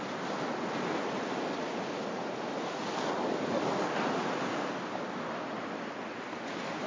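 North Sea surf breaking and washing up a sandy beach: a steady rush of water that swells about three and a half seconds in and again near the end.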